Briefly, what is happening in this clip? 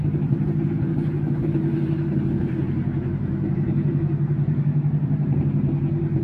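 Diesel engines of small wooden towing boats running steadily under load as they tow a large fishing vessel out to sea.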